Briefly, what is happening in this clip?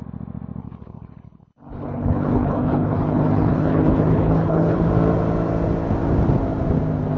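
Aprilia Tuono 660's parallel-twin engine heard on board while riding, with wind rush. The engine pulls through the gears, its pitch stepping down at each change.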